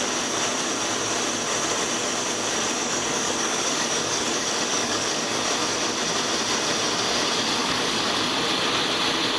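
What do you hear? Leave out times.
Steady rush of engine and airflow noise inside the cockpit of an A-10 Thunderbolt II in flight, from its twin General Electric TF34 turbofans, with a high whine over it.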